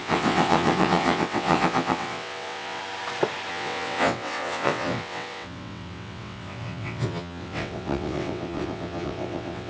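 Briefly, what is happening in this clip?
Handling noise from a handheld camcorder being shaken and moved about: rubbing, knocks and rattles picked up by its own microphone, over a steady low hum.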